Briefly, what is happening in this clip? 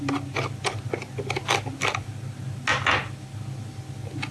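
Small hard-plastic clicks and ticks from a GoPro Hero 8 Black and its plastic buckle mount being handled and pulled free of the box's display holder.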